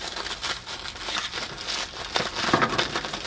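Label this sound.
plastic wrap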